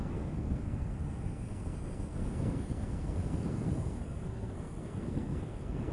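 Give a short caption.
Wind buffeting the microphone of a bike rider's action camera at racing speed: a steady, low rushing rumble.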